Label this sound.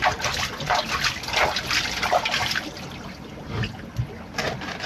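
water splashing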